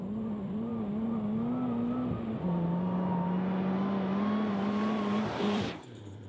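Ariel Nomad's Honda 2.4-litre four-cylinder engine revving high as the car is driven hard over loose gravel, with the note wavering and stepping down about two and a half seconds in. About five and a half seconds in it rushes past close by with a hiss of thrown gravel and dust. It then drops to a much lower, quieter note.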